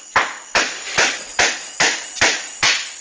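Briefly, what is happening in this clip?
A steady chorus of insects, crickets or cicadas, holding several high tones.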